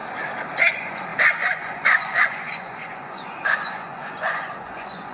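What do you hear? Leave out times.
Coyote barking and yipping.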